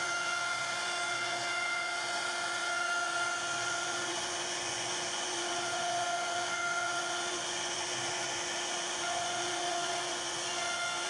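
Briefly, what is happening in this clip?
CNC router spindle running at speed, its bit carving a relief pattern into a wooden panel: a steady hiss of cutting with a whining tone that comes and goes as the bit moves.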